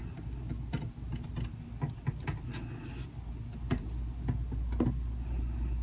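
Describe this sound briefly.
Scattered light taps and clicks of a pointed craft tool and fingertips pressing small glue-coated cardstock pieces down on a metal tray, with a few soft brushing rubs, over a low steady hum.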